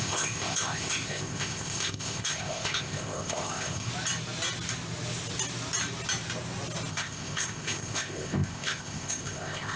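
Metal spatulas clacking and scraping on a flat-top griddle as shrimp and vegetables are stir-fried, with sharp irregular clacks about twice a second over a steady sizzle. A steady low hum runs underneath.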